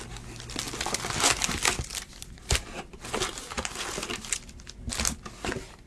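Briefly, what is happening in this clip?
Foil wrappers of 2018 Donruss Football trading-card packs crinkling and tearing as the packs are opened by hand, in an irregular run of crackles.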